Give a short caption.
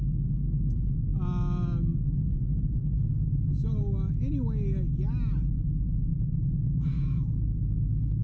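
Steady road and engine rumble inside the cabin of a moving Honda car, with a man's voice talking on and off over it.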